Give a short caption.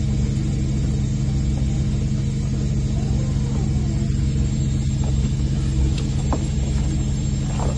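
A steady low mechanical hum and rumble, like a running motor or appliance.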